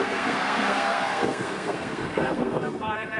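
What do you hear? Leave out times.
Tour boat's motor running with a steady hum.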